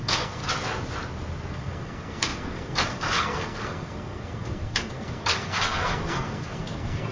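A plastering trowel scraping wet mortar, picked from a pail and worked onto a rendered wall, in a series of irregular short scraping strokes, some sharp and some longer, over a low steady rumble.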